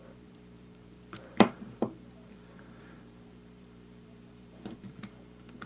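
Sharp little clicks and taps of a knife blade working on coaxial cable as the foam insulator is scored: a loud click about one and a half seconds in with two smaller ones around it, then a few lighter clicks near the end, over a steady low hum.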